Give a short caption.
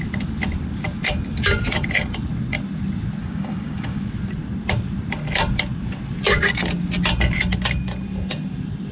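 Wrenches clicking and clinking on a Harley Ironhead Sportster's pushrod adjuster nuts as the pushrod is tightened to take up its up-and-down play. The sharp metal ticks are irregular and come in bunches.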